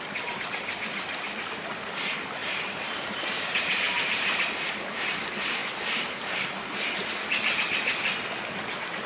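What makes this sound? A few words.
birds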